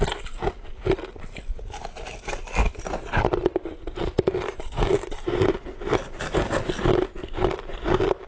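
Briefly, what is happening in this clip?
Crushed ice being bitten and chewed close to the microphone: continuous crunching and crackling.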